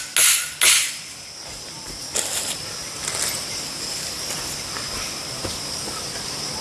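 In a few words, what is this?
hatchet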